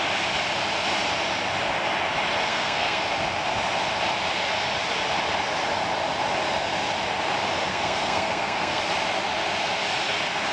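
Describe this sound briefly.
Alaska Airlines Boeing 737-900's twin CFM56 turbofan engines running at taxi power as the jet rolls along the taxiway: a steady jet roar and whine.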